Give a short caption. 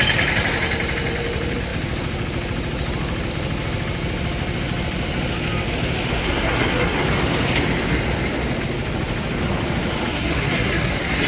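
Steady rumble of a motor vehicle's engine and road noise, unbroken throughout.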